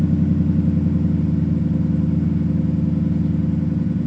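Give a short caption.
Cold start of a Ford F-150's 5.0 V8 through a Magnaflow muffler with the resonator deleted: a brief crank.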